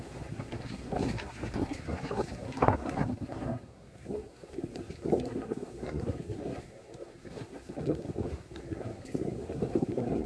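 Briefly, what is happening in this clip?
Strong gusty wind buffeting the microphone, with men's voices heard over it.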